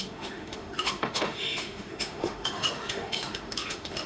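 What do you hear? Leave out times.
A spoon clinking and scraping against a glass bowl many times in quick, irregular clicks, mixed with close eating sounds of sipping and chewing.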